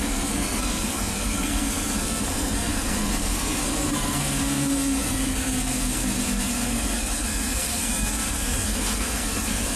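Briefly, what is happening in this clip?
Xiaomi continuous-mist trigger spray bottle spraying a fine mist: a steady hiss, strongest in the high treble, swelling and dipping slightly as the trigger is worked.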